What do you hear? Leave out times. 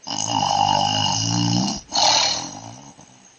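A person snoring.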